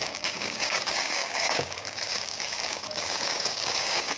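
Clear plastic packaging bag crinkling as it is handled and opened to take out a squishy toy, with a sharper crackle about one and a half seconds in.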